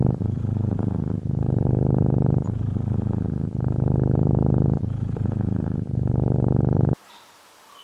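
Domestic cat purring: a steady low rumble that swells and dips with each breath, about once a second. It cuts off abruptly near the end.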